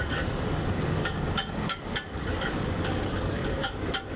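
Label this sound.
spatula on griddle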